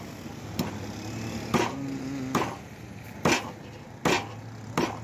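A cleaver chopping a fish on a wooden block, seven sharp even chops about one every 0.8 seconds, over a low steady engine hum.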